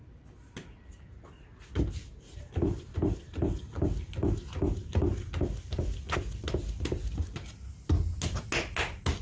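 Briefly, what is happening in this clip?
Hands slapping and patting lumps of wet pottery clay against a wooden board, shaping them into blocks for the potter's wheel.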